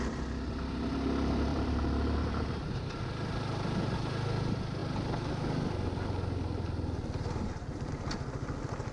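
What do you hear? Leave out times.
Motorcycle engine running on the move, its pitch shifting several times as the speed changes, over a steady rushing noise.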